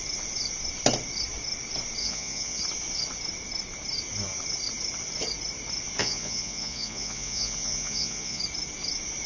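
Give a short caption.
Crickets chirping steadily, a fast even pulsing.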